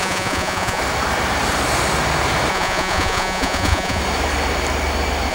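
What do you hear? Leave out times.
Two Class 57 diesel locomotives approaching, their two-stroke EMD engines making a steady drone that slowly grows louder.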